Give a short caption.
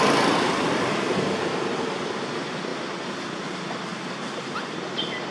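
A vehicle passing by.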